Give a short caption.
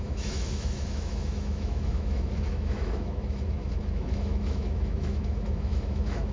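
N class diesel locomotive running along the line with a steady low drone.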